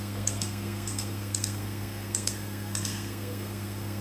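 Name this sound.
computer mouse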